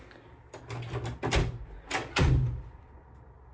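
Interior door being handled and pulled shut: a few latch and handle clicks from about half a second in, then two heavier thuds, after which it goes quiet.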